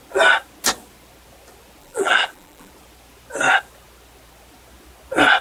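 Short, sharp breaths from a person doing pull-ups, one with each rep, four in a row about one and a half to two seconds apart. A single sharp click comes just after the first breath.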